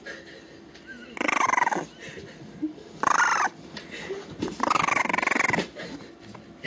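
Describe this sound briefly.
Three-week-old French Bulldog puppy crying: four loud, high whining cries.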